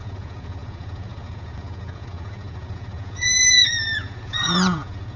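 Elk giving two high-pitched squealing calls over a steady low rumble. The first, about three seconds in, is the louder and longer and falls away at its end; the second is short and drops in pitch.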